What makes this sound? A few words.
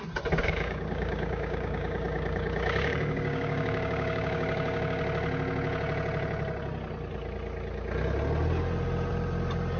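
tractor engine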